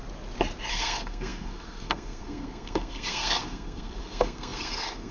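Kitchen knife slicing through raw heart meat on a wooden cutting board: several short rasping strokes, with sharp taps as the blade meets the board in between.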